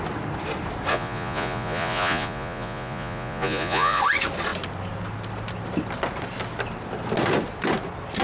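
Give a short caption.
Ratchet tie-down strap being unhooked and pulled off a crash-damaged car front end: scattered clicks and knocks of the metal ratchet and hooks against the plastic and metal body.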